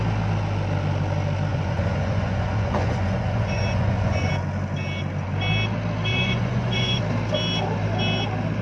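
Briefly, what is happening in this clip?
Diesel engine of a TATA backhoe loader running under load.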